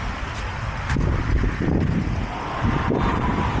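Low, uneven rumble of wind buffeting the microphone, with road traffic in the background.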